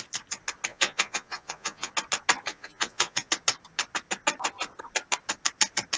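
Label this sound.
felting needle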